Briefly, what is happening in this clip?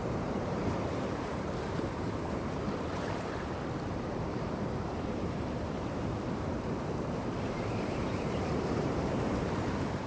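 Surf breaking and washing up over a rocky cobble beach: a steady rushing noise that swells a little as waves come in.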